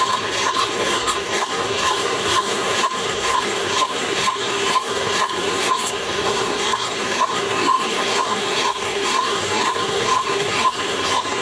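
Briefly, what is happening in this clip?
Metal lathe running steadily.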